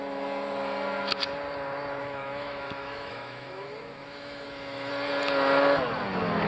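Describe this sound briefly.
Several snowmobile engines running and revving, pitch rising and holding as the sleds accelerate.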